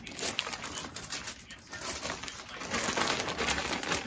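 Crinkling and rustling of a thin clear plastic bag as a purse-insert organizer is pulled out of it, irregular and on and off.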